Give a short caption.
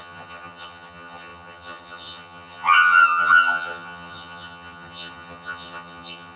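Dogs barking excitedly in three quick runs of high yaps, the last one trailing off into falling yelps.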